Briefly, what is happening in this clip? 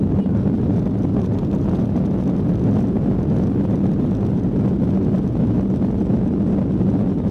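Boeing 737 cabin noise on the ground: the jet engines and airframe make a steady rumble with a low hum, even in level throughout.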